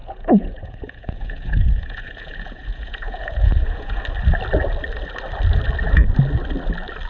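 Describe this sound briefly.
Water splashing, sloshing and gurgling close to the microphone, rising and falling unevenly.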